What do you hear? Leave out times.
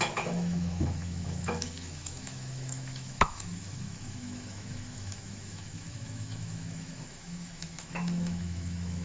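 Chopped garlic frying in hot mustard oil in a small steel tadka ladle over a gas burner: a steady sizzle with scattered crackling pops, cooking toward golden brown.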